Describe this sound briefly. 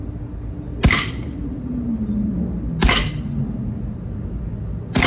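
Evanix Viper .30-caliber semi-automatic PCP air pistol, fitted with its moderator, firing pellets.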